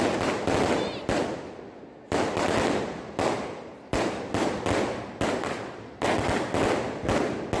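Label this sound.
fireworks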